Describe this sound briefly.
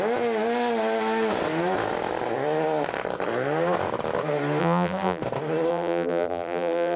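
Rally car engine revving up and falling back again and again as the car, stuck nose-first in a roadside ditch, works to drive itself free.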